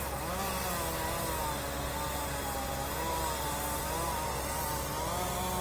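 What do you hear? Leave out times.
Chainsaw running and cutting into a tree trunk, its pitch wavering up and down as it bites, over the steady drone of a bucket truck's engine.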